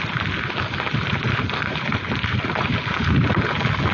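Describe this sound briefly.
Bicycle rolling along a forest path: a steady crackle of tyre noise and small rattles.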